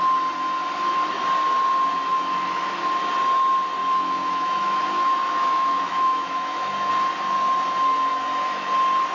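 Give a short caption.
Hoover Dust-Cup U4302 upright vacuum cleaner switched on with a click.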